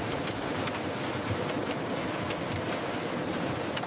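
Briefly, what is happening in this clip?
Factory conveyor machinery running with a steady, even noise, with light irregular clicks.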